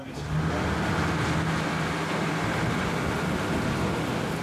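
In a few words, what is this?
ferry engine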